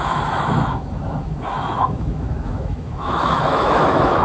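A person blowing puffs of air by mouth onto wet acrylic paint to push it across the surface, Dutch-pour style: three breathy blows, a short one near the middle and the longest near the end.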